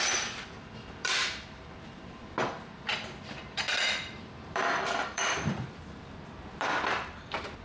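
Glass salt and pepper shakers knocked down on a café table in irregular groups of sharp clinking knocks, heard as Morse code tapping out the letters of 'Bogota'.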